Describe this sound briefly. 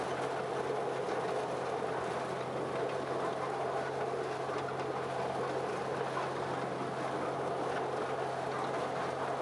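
Miniature railway locomotive hauling its train at a steady pace: a constant motor drone with the rumble and rattle of wheels on the track.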